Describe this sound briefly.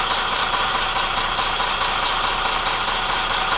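A boat's inboard engines idling steadily at the dock.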